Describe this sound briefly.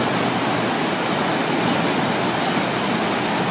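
Floodwater in a swollen river rushing and churning over standing waves, a dense steady water noise.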